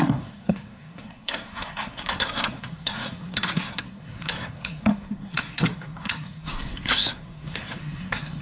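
Scattered irregular clicks and light knocks as a plastic side cover is handled and fitted onto a 1982 Yamaha IT250 dirt bike's frame, over a faint steady low hum.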